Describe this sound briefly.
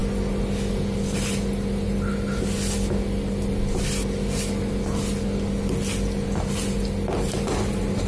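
Hands mixing and kneading crumbly wheat-flour dough in a steel bowl as water is worked in: soft squishing and rubbing with scattered light taps against the bowl.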